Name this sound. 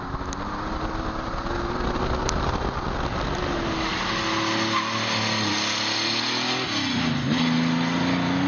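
car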